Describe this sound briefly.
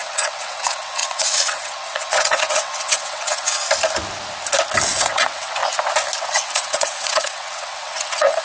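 Knocking, creaking and clattering of an old timber window frame being pried apart and pulled out of a brick wall by hand.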